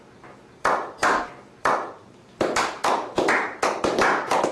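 A small group clapping in a slow clap that speeds up: single sharp claps spaced well apart at first, then faster and more ragged from about halfway through as the claps overlap.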